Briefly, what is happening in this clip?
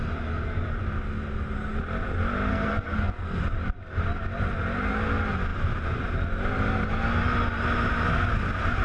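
ATV engine running under load, its pitch climbing and dropping again and again as the throttle opens and eases, over a steady rumble and wind and ride noise on the mounted camera.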